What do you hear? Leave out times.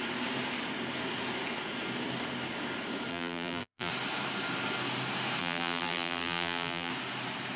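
H0 model train running: a Roco ÖBB 1216 Taurus locomotive with sound hauling eight four-axle tank wagons, giving a steady rolling noise with faint steady tones.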